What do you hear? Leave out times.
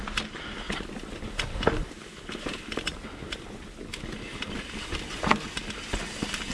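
Mountain bike riding down a rocky dirt singletrack: tyres rolling and crunching over dirt and stones under a continuous low rumble, with the bike rattling and knocking over the rough ground.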